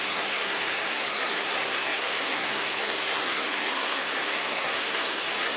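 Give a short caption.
Light aircraft in flight on its landing approach: a loud, steady rush of airflow, with the engine and propeller holding one constant note underneath.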